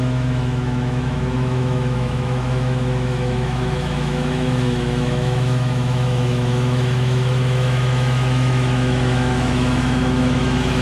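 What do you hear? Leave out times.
Red stand-on commercial mower's engine running steadily while mowing tall overgrown grass.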